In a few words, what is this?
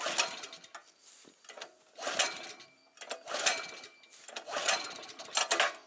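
generator engine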